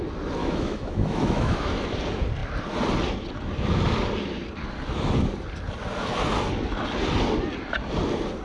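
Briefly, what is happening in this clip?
Wind rushing over the camera's microphone as a longboard rolls downhill at speed, coming in uneven gusts, over the rumble of the wheels on asphalt.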